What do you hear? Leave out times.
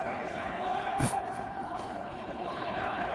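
Players' voices and chatter echoing in a curling rink.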